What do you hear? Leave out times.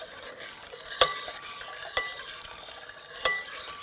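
Liquid poured in a steady stream from a stainless kettle into a bowl of tomato mixture while a metal spoon stirs it, with scattered clinks of the spoon against the bowl.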